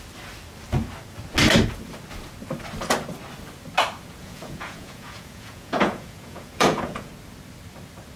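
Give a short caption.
Household doors and cupboards being opened and shut: a string of sharp knocks and clunks at uneven intervals.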